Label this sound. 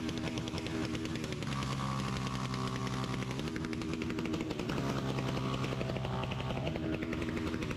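motorcycle engine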